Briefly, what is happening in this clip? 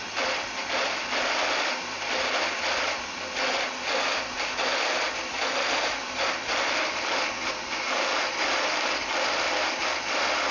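Countertop blender running at high speed, churning a thick, creamy spread with no added water and an uneven, pulsing sound.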